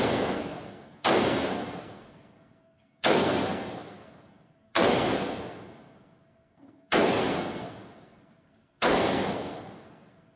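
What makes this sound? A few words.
rifle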